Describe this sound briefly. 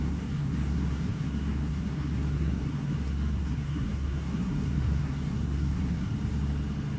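Boat engine running steadily under way.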